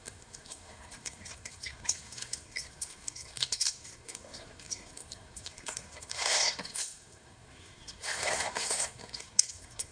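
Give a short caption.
Close-miked eating sounds of a person eating spicy crayfish.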